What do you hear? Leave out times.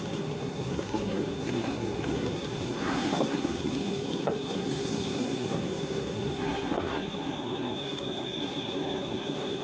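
Butter melting and sizzling in a frying pan on a gas-canister camp stove, over the burner's steady hiss. A few sharp clicks stand out.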